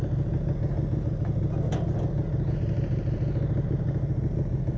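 Sport motorcycle engine idling steadily at close range, with a single sharp click about two seconds in.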